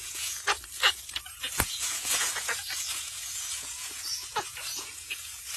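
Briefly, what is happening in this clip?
Baby monkey giving several short calls spread through, separated by pauses.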